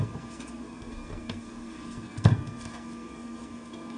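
A knife cutting an aloe vera leaf on a wooden cutting board: a soft knock just after the start and a sharper, louder knock about two and a half seconds in, over a steady faint hum.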